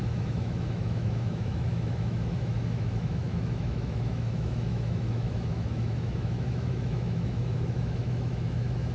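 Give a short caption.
Cessna 402's twin turbocharged six-cylinder piston engines and propellers droning steadily in cruise descent, heard from inside the cockpit.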